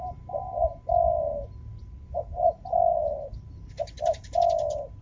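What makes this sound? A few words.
dove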